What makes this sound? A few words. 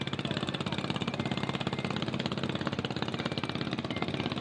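engine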